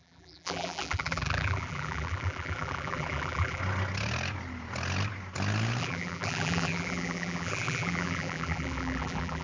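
An engine starting abruptly about half a second in and running, revved up and down several times in the second half.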